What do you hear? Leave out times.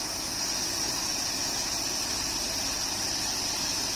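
Electric paddle wheel aerators running in a fish pond: a steady machine hum mixed with the constant hiss and splash of water churned up by the spinning paddles.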